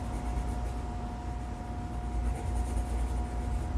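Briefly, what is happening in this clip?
Pencil sketching on a sketchbook page, a faint continuous scratching of graphite on paper, over a steady electrical hum.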